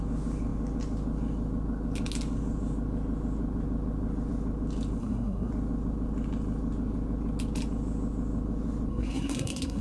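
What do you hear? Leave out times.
Tabby cat purring steadily close by.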